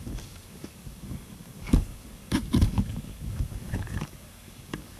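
A brush being stroked through a cat's fur: several soft, irregular rustling strokes, with the strongest ones about two seconds in and again around three seconds in.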